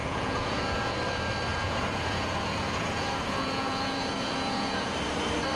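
CNC machine tools running in a machining shop: a loud, steady mechanical drone carrying several constant high tones.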